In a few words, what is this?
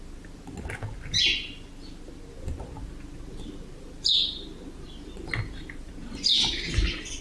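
bird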